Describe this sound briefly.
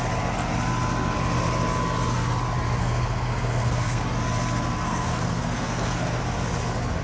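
Goodman outdoor condensing unit running.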